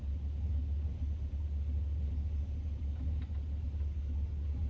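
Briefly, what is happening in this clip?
Off-road vehicle engine idling, a steady, low engine note that does not rev.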